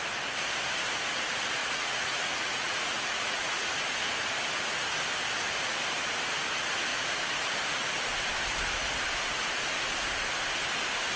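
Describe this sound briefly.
Heavy rain falling steadily on corrugated sheet roofs and tiles, with water pouring off the roof edges: a dense, even hiss.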